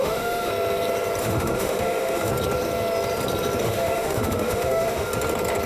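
Electric mixer running as it creams butter and sugar in a bowl: a steady motor whine that steps up in pitch about half a second in as the speed is raised, then holds, with the beaters rattling.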